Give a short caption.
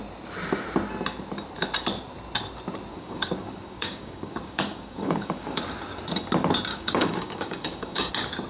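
Irregular metallic clicks, clinks and knocks of a multi-tool and a small aluminium drill-press vise being handled, the blade being set upright between the vise jaws.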